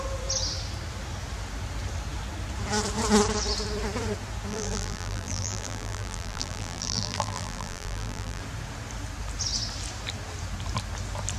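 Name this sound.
animal chirp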